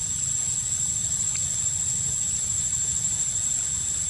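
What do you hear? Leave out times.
Steady, high-pitched drone of an insect chorus.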